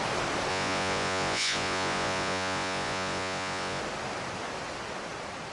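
A film camera's shutter fires once, a short sharp click about a second in, over the steady rush of the creek, which slowly fades away near the end.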